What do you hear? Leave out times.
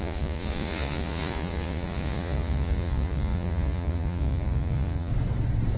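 Four-wheel drive running slowly along a dirt track, its engine humming steadily while the tyres roll over dirt and splash through muddy puddles, with wind on the microphone held out the side window.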